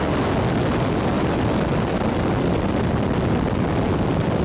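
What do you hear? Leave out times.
Loud, steady rushing roar of wind on the microphone mixed with vehicle noise. It holds an even level with no rise or fall in pitch.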